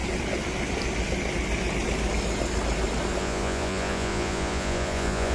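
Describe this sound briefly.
Tractor diesel engine running steadily at the PTO, driving a 6x6 water pump, with the rush of a heavy stream of water pouring out of the discharge hose.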